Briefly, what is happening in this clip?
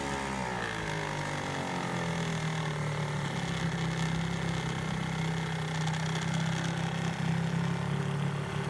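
Ted Williams two-stroke single-cylinder outboard motor running in a test barrel, its propeller churning the water.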